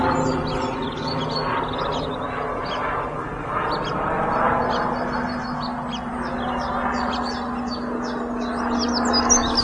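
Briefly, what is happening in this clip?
Small birds chirping and singing.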